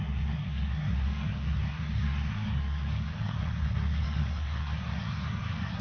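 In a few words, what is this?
propeller aircraft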